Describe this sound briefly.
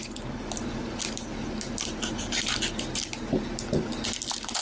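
Hands opening a box of basketball trading cards and its packs: cardboard and foil wrapper crinkling and scraping.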